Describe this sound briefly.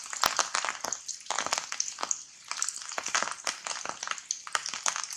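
Rain falling on tree leaves: a steady high hiss with many irregular drops pattering and ticking on the foliage.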